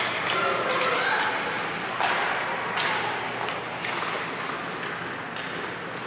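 Scattered sharp knocks and taps over a steady haze of indistinct voices, the sound of an ice hockey game in an arena.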